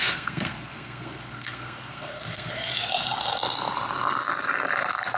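Water poured from a kettle into a ceramic teapot, rising in pitch as the pot fills, then stopping. A few light knocks come before the pour.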